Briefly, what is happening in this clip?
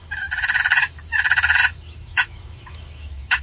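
Eastern wild turkey gobbler calling.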